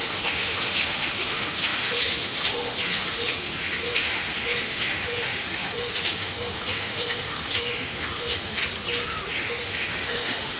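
Outdoor forest ambience: a steady hiss scattered with many quick, light ticks and patters, and a soft note repeating about twice a second.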